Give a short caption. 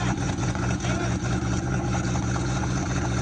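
Off-road buggy's engine idling steadily, a loud low throb with an even, rapid pulse that does not change pitch, with voices faintly behind it.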